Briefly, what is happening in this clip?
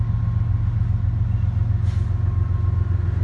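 Freight train of tank cars rolling by.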